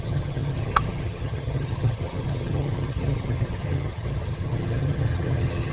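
Outdoor ambience: a steady low rumble that swells over the last couple of seconds as a vehicle draws near. Over it runs a faint, even, high-pitched insect trill, and there is a single sharp click about a second in.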